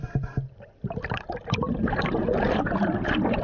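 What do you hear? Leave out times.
A scuba diver breathing underwater through a regulator.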